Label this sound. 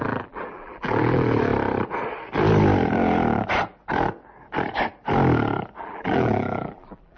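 gorilla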